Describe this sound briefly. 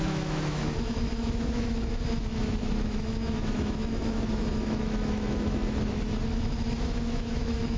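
DJI F450 quadcopter's brushless motors and propellers whining steadily in flight, over wind noise.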